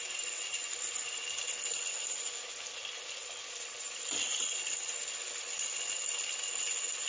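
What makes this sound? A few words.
frying food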